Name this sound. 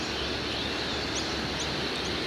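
outdoor ambience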